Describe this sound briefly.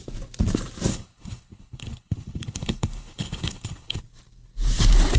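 Cardboard packaging handled close to the microphone: scrapes and taps as a product box is slid out of its cardboard sleeve.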